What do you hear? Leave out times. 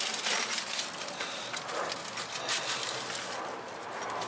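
Hand tools working on a car's suspension: a quick run of clicks and knocks as a nut is tightened down, thinning out to scattered clicks later.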